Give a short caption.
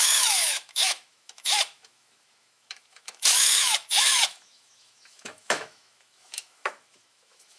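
Cordless power tool run in about six short bursts, its motor whirring up and down in pitch, backing out the thermostat housing bolts. Scattered light clicks and knocks of handling follow in the later part.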